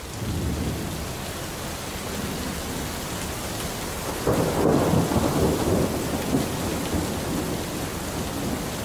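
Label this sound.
thunderstorm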